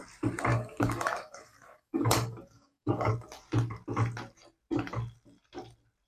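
Wooden spatula stirring and scraping chana dal, urad dal, dried red chillies and sliced green chillies frying in oil in a nonstick kadai. The pan sizzles with a scrape at each stroke, coming in short irregular bursts with brief silent gaps.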